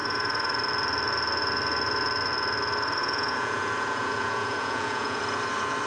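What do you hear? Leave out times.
Milling machine spindle running with a quarter-inch four-flute carbide end mill side-milling a flat on a W1 tool-steel rod in a conventional cut.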